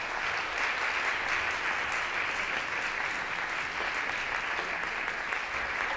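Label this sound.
audience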